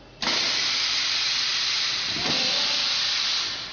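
Compressed air hissing from a pneumatic chisel mortiser. It starts suddenly about half a second in, holds steady for about three seconds, then dies down near the end.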